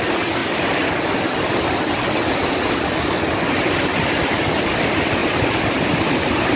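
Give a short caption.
Muddy flood water of the Marpha Khola and Kali Gandaki rushing in a steady roar, a heavy flow laden with mud and silt.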